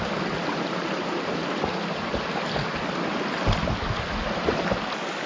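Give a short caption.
Shallow rocky river rushing steadily over stones.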